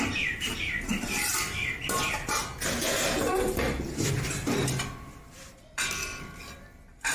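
Stainless steel cooking pot and its lid clanking and clinking as the pot is set down and uncovered, then a steel ladle knocking and scraping inside the pot as the curry is stirred.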